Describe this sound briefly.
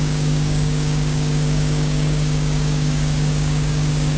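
No programme sound, only a steady low electrical hum with an even hiss over it, unchanged throughout: the background noise of an old off-air television recording.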